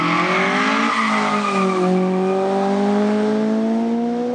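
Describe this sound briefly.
VW Golf Mk2 rally car's engine at full effort on a rally stage.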